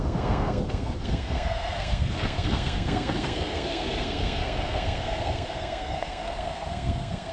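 Wind buffeting the microphone over the hiss of a snowboard sliding through fresh powder snow. A steady hum runs through it from about one and a half seconds in.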